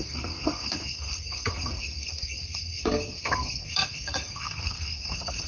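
Steady chirping of crickets, with a few light clinks and knocks of glassware and utensils as juice is poured from a blender jug into a glass.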